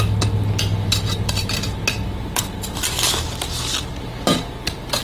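A chef's knife scraping and tapping against a small cup, knocking brown sugar out into a crock pot: a string of light clicks and short scrapes, the sharpest about three-quarters of the way through.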